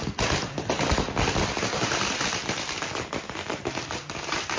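Firecrackers going off in a fast, dense run of bangs and crackles that thins out near the end.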